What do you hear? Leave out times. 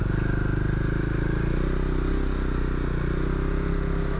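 Motorcycle engine running steadily as the bike is ridden along a road, its pitch rising and falling several times as it speeds up and changes gear, over a constant rush of wind noise.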